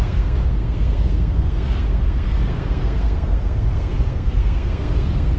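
Steady wind buffeting the microphone in a heavy low rumble, over the rush of open water, aboard a moving ferry.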